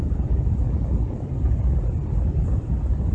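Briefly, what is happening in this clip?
Steady low rumbling outdoor noise with no distinct events.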